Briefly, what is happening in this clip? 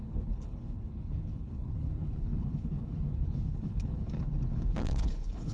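Steady low road and engine rumble heard from inside a car on a snowy road.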